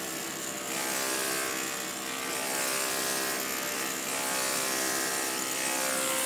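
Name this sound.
hair clippers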